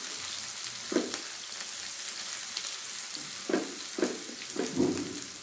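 Freshly chopped onion sizzling steadily in hot oil in a steel kadhai, just tipped into a tadka of cumin, bay leaf and dry red chillies. A few short, louder sounds cut in over the sizzle, most of them in the second half.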